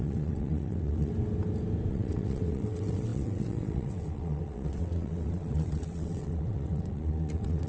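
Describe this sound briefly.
Road and engine noise inside a moving car's cabin: a steady low rumble while driving a winding mountain road.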